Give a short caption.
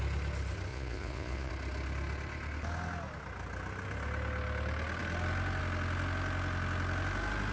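Ursus C-330 tractor's two-cylinder diesel running as its front loader works a manure heap.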